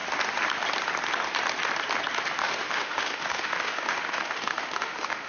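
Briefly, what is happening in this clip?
Audience applauding, many people clapping at once.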